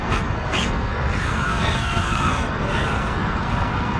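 Steady low outdoor rumble with no single clear event, and a few faint wavering high sounds about halfway through.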